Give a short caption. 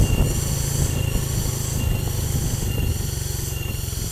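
A vehicle driving slowly, heard from on board.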